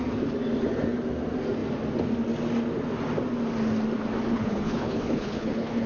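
Yamaha outboard motor on a small Boston Whaler running at speed, a steady engine note that dips a little and comes back about two-thirds of the way through, over the rushing of the hull's spray and chop.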